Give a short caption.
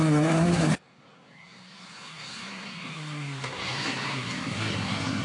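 Lada VFTS rally car's four-cylinder engine revving hard, its pitch climbing and dropping with each gear change and lift as the car slides past. There are two sudden cuts to a new pass.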